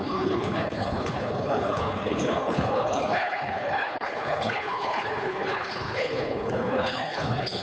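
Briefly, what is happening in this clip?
A basketball bouncing on a gym's hardwood floor during play, with short impacts heard among crowd voices and shouts that echo in the hall.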